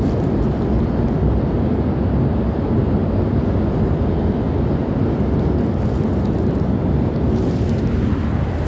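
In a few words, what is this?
background noise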